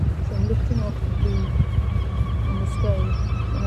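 Wind buffeting an outdoor microphone as a low, uneven rumble. Over it, a steady high tone starts about a second in and is held for about three seconds, with scattered short calls throughout.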